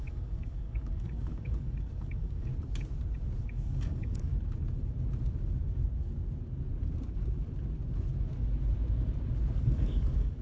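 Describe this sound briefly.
Car driving along a road: a steady low rumble of engine and tyres.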